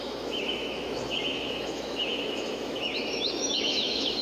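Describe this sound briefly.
Small birds chirping in quick repeated bursts over a steady rush of flowing water, like a nature-sound background track.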